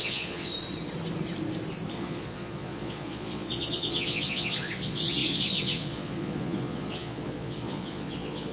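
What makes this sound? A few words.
birds and bees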